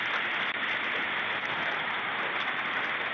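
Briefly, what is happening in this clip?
Loud, heavy hail pelting down in a dense, steady downpour, a continuous rush of hailstones striking the ground and nearby surfaces with no let-up.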